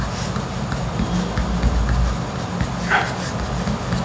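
Coloured pencil scratching faintly on paper in short strokes, with a slightly louder stroke about three seconds in.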